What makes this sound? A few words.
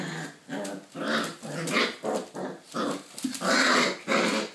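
puppy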